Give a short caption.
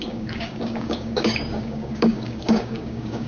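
Metal spoon clinking and scraping against a small glass bowl of sweet vermicelli.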